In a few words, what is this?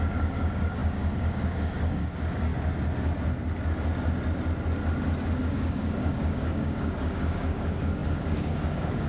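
freight train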